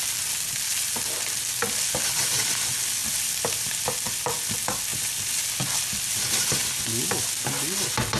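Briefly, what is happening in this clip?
Diced onion and garlic sizzling in olive oil in a nonstick skillet, stirred with a plastic spoon that clicks against the pan now and then.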